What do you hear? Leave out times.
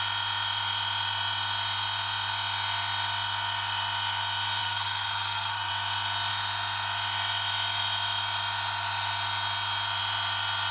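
Electric motor of an oil friction test rig running steadily, its spinning shaft rubbing metal on metal against a test sample pressed on by a 1 kg weighted lever, in a 5-minute wear test of Amsoil European Car Formula 5W-30 engine oil. It makes a loud, constant low hum with a high, steady whine over it.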